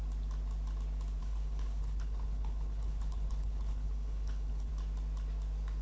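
Scattered light clicks and taps of a computer mouse and keyboard in use, over a steady low electrical hum.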